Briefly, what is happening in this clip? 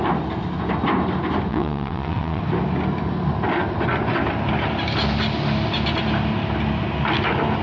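Diesel engines of a Liebherr wheeled excavator and a tipper truck running steadily.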